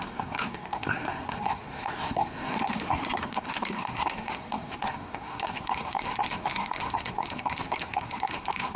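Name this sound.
ratchet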